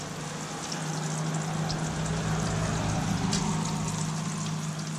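Tofu frying in vegetable oil in a pan: a steady sizzle with scattered crackles over a steady low hum, growing louder about a second in.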